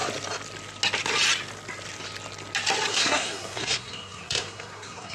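Metal spoon stirring and scraping chicken and vegetables in a large metal cooking pot, in about four strokes with sharp clinks against the pot's side.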